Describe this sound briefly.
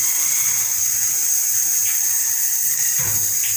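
Steady high hiss of a stove burner heating mustard oil in an aluminium kadhai, the oil warming but not yet frying.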